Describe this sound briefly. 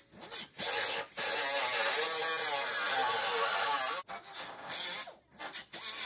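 Air-powered right-angle die grinder with a cutoff wheel cutting out rusted sheet metal on a car's frame rail.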